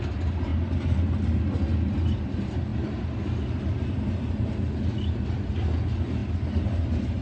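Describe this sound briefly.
Covered hopper cars of a freight train rolling past with a steady wheel-on-rail rumble and clacking.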